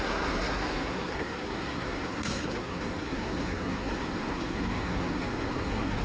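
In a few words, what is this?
stream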